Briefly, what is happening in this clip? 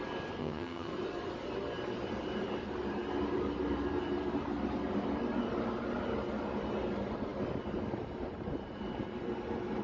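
Steady, loud drone of a ship's auxiliary machinery room: electric-motor-driven pumps and other plant running together, with several steady tones over a dense hum.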